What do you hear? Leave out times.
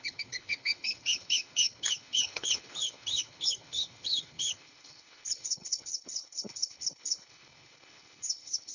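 A leaf whistle held to the lips and blown in imitation of a bird's call: runs of quick, shrill chirps that climb in pitch, broken by short pauses, with a few longer calls that bend up and fall away.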